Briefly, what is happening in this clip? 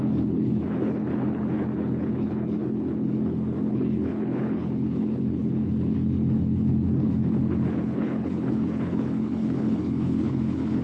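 Fast passenger ferry Queen Star 8 cruising past, its engines droning steadily in a stack of low tones over the rushing of its bow wave and wake.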